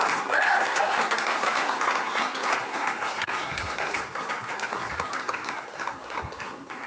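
An audience applauding, many hands clapping together, dying away gradually over several seconds.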